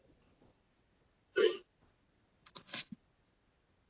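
Mostly silence, broken by a short faint vocal sound from a person about one and a half seconds in and a few brief hissing clicks just before three seconds.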